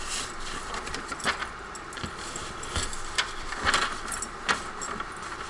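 Paper rustling and crinkling in short, faint scuffs as journal pages are handled and folded into a pocket.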